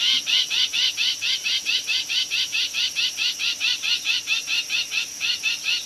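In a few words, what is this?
animal call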